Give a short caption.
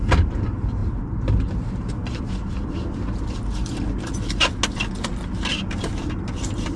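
Scattered clicks, knocks and scrapes of someone reaching into a car and handling things inside it, over a steady low rumble.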